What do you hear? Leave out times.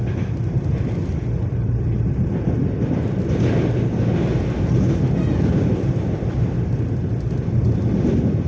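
Electric commuter train running at speed, heard from inside the carriage: a steady low rumble of wheels on rail.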